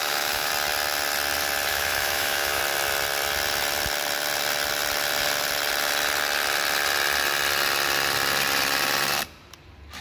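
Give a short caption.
Makita DHR171 18V cordless rotary hammer drilling into a concrete block, running steadily under load.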